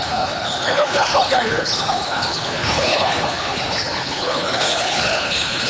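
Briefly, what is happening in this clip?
Basketball game in a large gym: a continuous mix of spectators' and players' voices echoing in the hall, with a basketball being dribbled on a hardwood court and a few short high squeaks.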